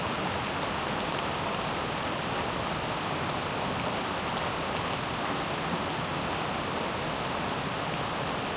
City night rain stereo 2
city, field-recording, nature, rain, storm, weather